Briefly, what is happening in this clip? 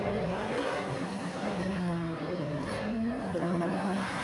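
Supercar exhausts.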